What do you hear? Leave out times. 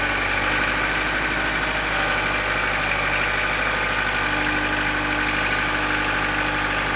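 Kubota L4760 tractor's diesel engine running steadily while it works its front-loader grapple.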